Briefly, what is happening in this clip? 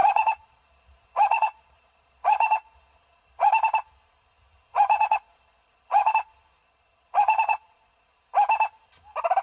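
Barbet calling.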